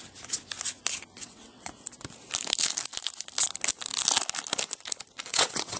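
A trading card pack's wrapper being torn open and crinkled by hand, a dense run of crackling rustles that is busiest in the middle.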